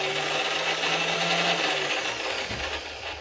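Electric drill driving a homemade lathe, its motor running steadily under a speed control, then slowing and winding down about two seconds in.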